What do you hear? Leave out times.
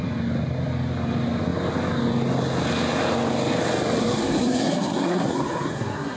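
Douglas C-47's twin Pratt & Whitney R-1830 radial engines and propellers at full takeoff power, growing louder as the plane rolls and lifts off toward the microphone.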